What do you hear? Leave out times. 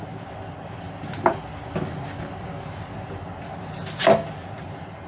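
Large kitchen knife cutting through raw potatoes onto a plastic cutting board.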